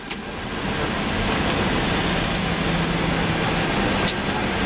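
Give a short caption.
Cockpit noise of an Airbus A320-214 rolling along the runway after landing: a steady rush of engine and air noise with a low hum.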